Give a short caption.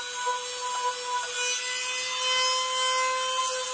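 Small high-speed power tool running with a steady high whine, its pitch wavering slightly as it bears on the work, over a rasping grinding noise.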